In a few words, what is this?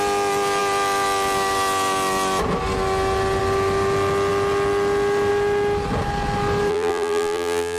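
car engine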